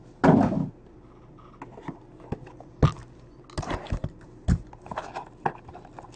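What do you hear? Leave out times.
Cardboard trading-card boxes and card packs being handled on a tabletop: a run of scattered taps, knocks and rustles as packs are pulled out and set down.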